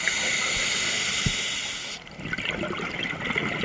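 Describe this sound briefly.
Scuba diver breathing through a regulator underwater.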